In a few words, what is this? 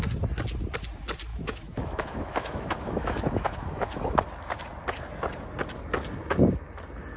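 footsteps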